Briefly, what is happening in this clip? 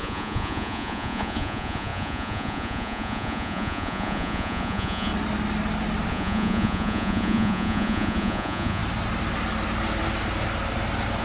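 Komatsu PC200-8 excavator's diesel engine running under hydraulic load.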